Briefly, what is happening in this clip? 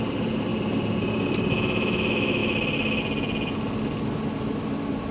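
Interior of a Mercedes-Benz Citaro G articulated bus on the move: engine and drivetrain running under steady road rumble, with a few whining tones that shift in pitch a few times as the bus changes speed.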